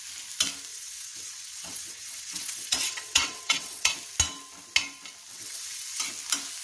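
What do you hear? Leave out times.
Chopped onions sizzling in oil on a flat tawa, with a spatula scraping and tapping against the pan in quick, irregular strokes.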